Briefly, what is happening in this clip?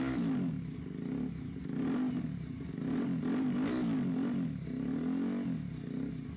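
TVS Apache RTR 160 4V's single-cylinder engine, fitted with an aftermarket performance exhaust, running with the throttle blipped again and again.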